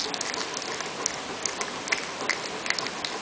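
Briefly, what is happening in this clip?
Maine Coon cat chewing a mouse.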